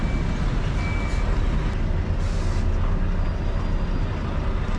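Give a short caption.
Lorry diesel engine running at low speed while manoeuvring, with a steady drone.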